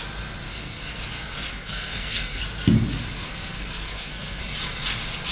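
Small brush strokes of varnish on carved wood: the bristles rub and scratch in short, irregular strokes. A brief soft knock comes about two and a half seconds in.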